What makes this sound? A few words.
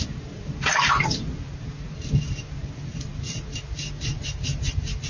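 safety razor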